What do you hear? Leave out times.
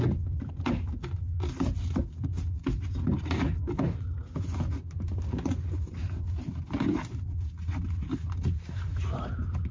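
Screwdriver turning screws into the plastic wheel-arch liner and undertray, with scattered clicks and scrapes of tool and plastic.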